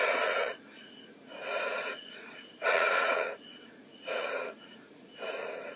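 A person breathing heavily close to the microphone: five audible breaths, about one every second and a half.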